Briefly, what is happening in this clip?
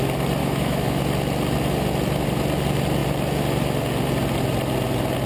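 Hovercraft engine and fan running steadily while the craft is under way, heard from on board as a loud, unbroken drone with a strong low engine note.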